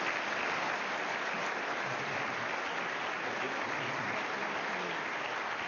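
A large audience applauding steadily, a dense even clapping that holds at one level.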